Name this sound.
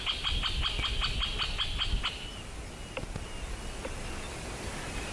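woodpecker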